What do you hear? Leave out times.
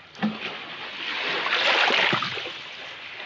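Small waves lapping on a beach of coarse shell-gravel.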